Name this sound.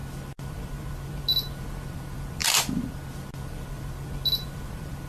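camera shutter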